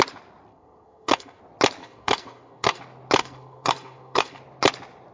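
Paintball marker firing about ten shots: a single pop, then after a second a steady string at about two shots a second.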